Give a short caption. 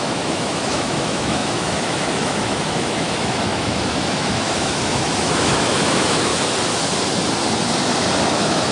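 Sea surf: small waves breaking and washing up over flat wet sand. It makes a continuous rushing that swells and eases slowly.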